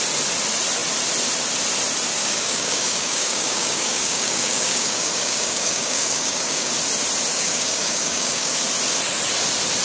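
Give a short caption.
Tiered waterfall pouring down stepped rock ledges into a pool: a steady, hissing rush of falling water that never lets up.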